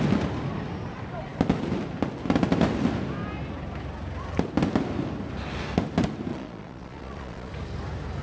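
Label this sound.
fireworks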